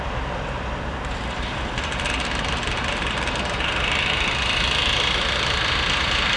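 A heavy construction-machinery engine idling steadily. Over it, a power tool torquing down coaster track bolts whirs briefly near one and a half seconds in, then runs from about three and a half seconds in and cuts off suddenly just before the end.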